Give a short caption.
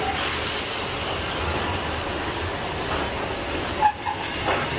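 Freight wagons rolling past close by: a steady rush of steel wheels on rail.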